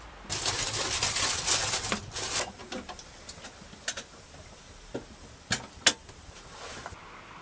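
Loud rustling and shuffling of movement for about two seconds, as a person gets up from a table, followed by a few scattered sharp clicks and knocks and a short soft hiss.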